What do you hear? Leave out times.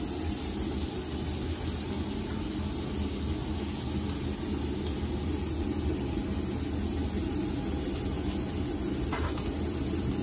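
Steak sizzling in a hot cast-iron skillet, starting suddenly as it goes into the pan and continuing as a loud, steady hiss.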